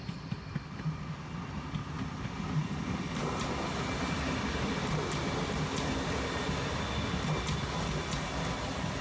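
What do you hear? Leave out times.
PKP Intercity ED250 Pendolino electric train passing close by.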